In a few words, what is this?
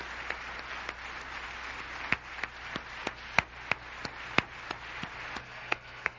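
applause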